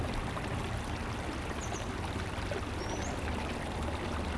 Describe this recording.
the city, the country & me: may 7, 2011